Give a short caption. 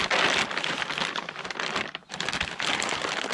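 Packaging crinkling and rustling in irregular bursts, with short pauses, as a new bumper lip is unwrapped and handled.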